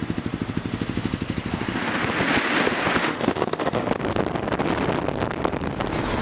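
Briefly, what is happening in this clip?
Honda CBR250R's single-cylinder engine idling with an even, fast pulse.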